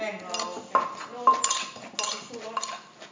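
Wooden pestle and metal spoon knocking against a clay mortar while shredded green papaya salad is pounded and tossed: about six irregular sharp knocks, several leaving a short ring.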